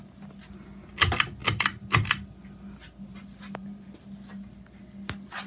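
Hampton Bay ceiling fan running with a faint steady hum. About a second in there is a quick run of sharp clicks, with scattered lighter ticks after it.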